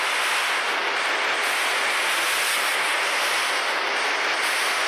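A loud, steady hiss of static-like noise, even throughout, with no tone or rhythm in it.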